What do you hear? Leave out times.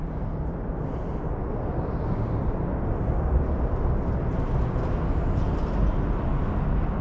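Steady outdoor city background noise: an even low rumble with no distinct events.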